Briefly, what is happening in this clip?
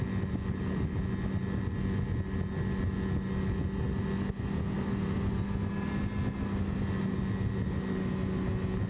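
Snowmobile engine running loud and steady at cruising speed, heard from the rider's seat.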